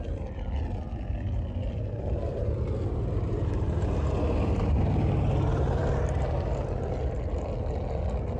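A motor vehicle passing close by, its engine and tyre noise swelling to a peak about halfway through and then fading away.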